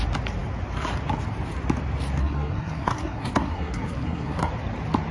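Irregular sharp slaps of a small rubber handball striking the concrete wall and court, about one every half second, with scuffing footsteps, over a steady low rumble.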